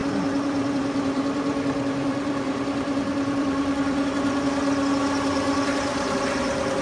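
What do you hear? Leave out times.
Multi-head sleeping bag quilting machine running, its row of sewing heads stitching straight lines through fabric and batting: a steady mechanical hum with several held tones over a dense, fast chatter.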